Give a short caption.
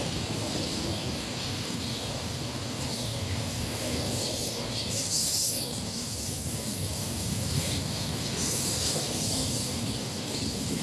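Double-stack intermodal freight train's well cars rolling past close by: a steady rumble of steel wheels on rail with rhythmic clickety-clack over the rail joints.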